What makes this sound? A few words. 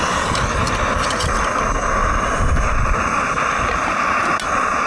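camping stove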